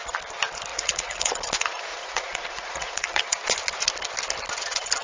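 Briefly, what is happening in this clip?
Small metal clicks and taps as a manual staple gun's steel parts and pins are handled and pressed into place with pliers.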